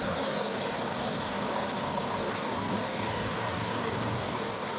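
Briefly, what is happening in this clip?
Bizon Super Z056 combine harvester's diesel engine running steadily as the machine drives along the road.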